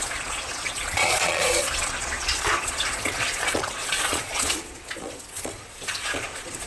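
Cooking in a kadai: a louder clatter of metal cookware about a second in, then light clicks and scrapes of stirring over the faint bubbling of the simmering chicken masala.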